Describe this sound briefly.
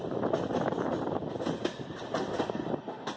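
Passenger train running at speed, heard from a coach window: a steady rumble and rush of air, with sharp, irregular clacks of the wheels over the rail joints.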